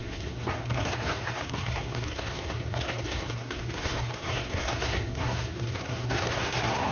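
A thin plastic food bag crinkling in irregular bursts as it is handled and folded shut, over a steady low appliance hum.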